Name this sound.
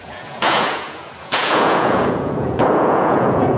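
pistol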